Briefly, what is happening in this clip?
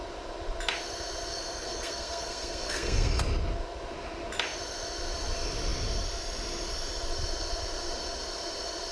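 100-joule iWeld jewelry laser welder firing single pulses into fine wire on a white gold ring prong.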